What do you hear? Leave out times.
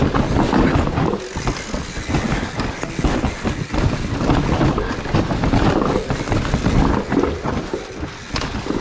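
Mountain bike rattling and clattering over rough trail ground on a fast descent.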